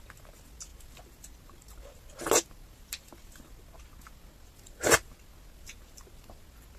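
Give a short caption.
Close-miked eating sounds of slimy ogbono and okra soup scooped with the fingers into the mouth.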